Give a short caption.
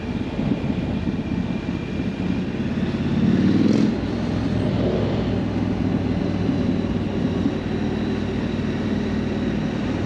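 Triumph Scrambler 900's parallel-twin engine running on the move, with wind rushing over the microphone.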